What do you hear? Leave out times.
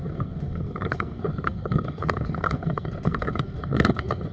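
Small sailing dinghy under way in a fresh breeze: water rushing and slapping along the hull, with wind on the microphone and irregular knocks and rattles from the boat and the boom-mounted camera.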